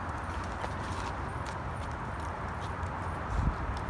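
Toddlers' balance bikes rolling and small shoes scuffing and tapping on a concrete sidewalk, faint and irregular, over a steady outdoor hiss.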